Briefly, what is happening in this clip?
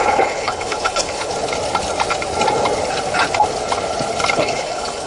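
Underwater water noise heard through a submerged camera.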